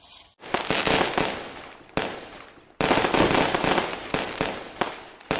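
Fireworks going off: sharp cracks and dense crackling starting just under half a second in, with the loudest burst about two and a half seconds in, trailing off into scattered cracks.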